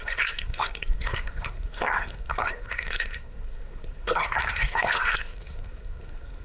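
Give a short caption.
Aquarium water bubbling and dripping: quiet, irregular small plops and gurgles.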